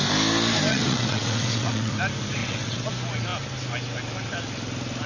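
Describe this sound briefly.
Land Rover engine running as the truck creeps over the top of a rock fin.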